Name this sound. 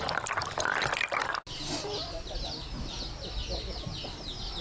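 water splash; bird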